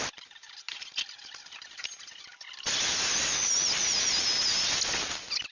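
Corded electric drill with a hole saw boring into a thick timber board for about three seconds, a loud, even cutting noise with a wavering high whine. It is preceded by a short burst from a cordless drill right at the start.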